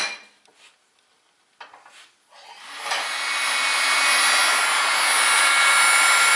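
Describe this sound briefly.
A few hammer blows on a hammer-struck crimping tool.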